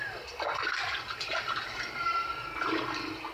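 Water splashing and sloshing in a plastic tub while a kitten is bathed, loudest about half a second in, with the kitten's thin mews: a short falling one near the start and a longer held one a little past the middle.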